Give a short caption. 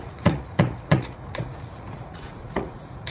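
Hard knocks from a water-fed cleaning pole and its brush head being worked against a gutter and fascia.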